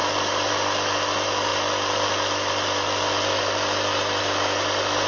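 MotoMaster Eliminator booster pack's built-in air compressor running with a steady motor hum, but it blows no air through its hose: the compressor is broken.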